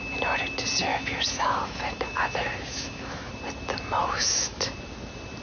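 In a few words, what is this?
tuning fork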